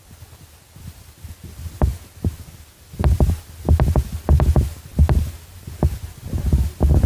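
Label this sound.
handling noise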